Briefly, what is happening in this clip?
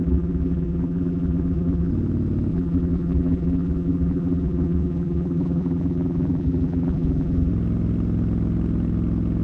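Triumph Scrambler 1200 XC's parallel-twin engine running at a steady cruise.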